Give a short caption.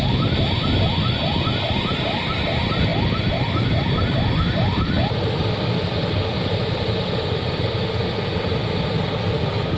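Turbofan engines of a four-engine BAe 146-family jetliner running as it taxis, a steady jet whine with a high, even tone.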